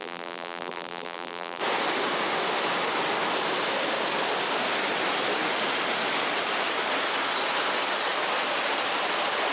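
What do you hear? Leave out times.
Mountain river rushing over rocky rapids.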